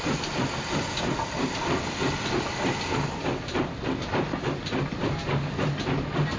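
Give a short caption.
Steam locomotive pulling away under load.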